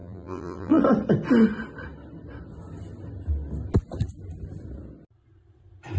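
A person laughs briefly, a short chuckle about a second in. About four seconds in comes a single sharp knock, and the sound cuts off suddenly a second later.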